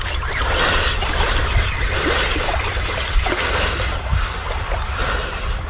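Small waves lapping on a sandy shore: a steady, soft wash of water.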